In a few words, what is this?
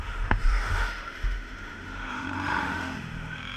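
motorcycle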